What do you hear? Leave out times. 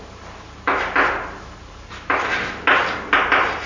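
Chalk tapping and scraping on a blackboard as a formula is written: a series of short, sharp strokes in three quick clusters.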